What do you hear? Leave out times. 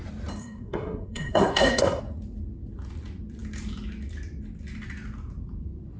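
Eggs knocked against the rim of a glass mixing bowl and cracked open.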